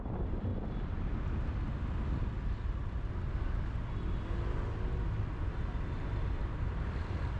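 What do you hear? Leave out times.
Steady road and engine noise of a vehicle driving through city traffic.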